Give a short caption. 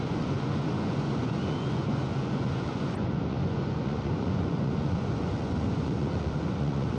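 Loud, steady rushing roar of water, even and unbroken throughout.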